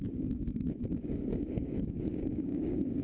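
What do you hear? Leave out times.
A car driving at steady road speed, heard through a bonnet-mounted action camera: a loud, unbroken low rumble of wind buffeting the microphone, mixed with road and engine noise.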